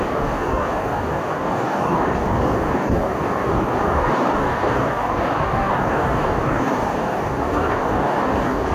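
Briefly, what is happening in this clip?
Steady wind on the microphone, with small waves washing against breakwater rocks.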